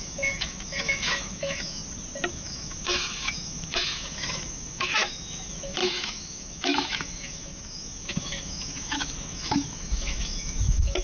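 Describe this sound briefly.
Machete blade chopping into a green bamboo tube, carving out the trap's opening.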